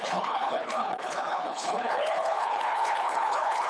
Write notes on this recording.
fun crowd, raining, hot inside, iphone